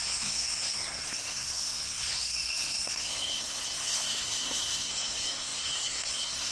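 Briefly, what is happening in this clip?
Small electric motor of a remote-control amphibious toy truck whining as it drives across the water. Its high pitch wavers up and down with the throttle.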